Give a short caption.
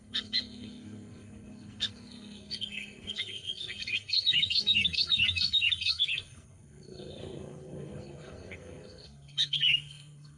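Sooty-headed bulbul singing.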